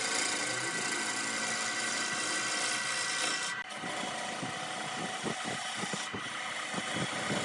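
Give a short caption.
Turning gouge cutting a spinning wooden cylinder on a wood lathe: a continuous rasping scrape of wood being shaved, over the steady hum of the lathe's electric motor.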